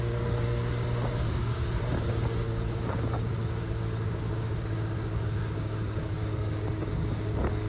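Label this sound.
motorcycle engine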